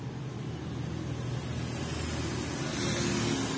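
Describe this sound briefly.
City bus passing close by, its engine rumble building.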